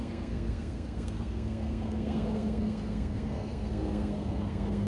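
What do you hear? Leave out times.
A steady low rumble with a continuous low hum.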